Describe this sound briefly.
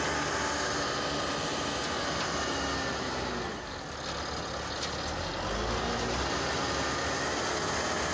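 Engine of a LUTON self-loading concrete mixer running and revving under load as the machine drives and works its loading bucket. A faint beeping warning alarm sounds in two short runs.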